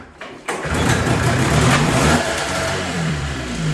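Arctic Cat Puma 340's air-cooled two-stroke engine being started: after a short drop about half a second in, it catches and runs unevenly for a few seconds, its pitch wavering up and down. The engine is suspected of having dirt in the bottom of its carburetor bowl.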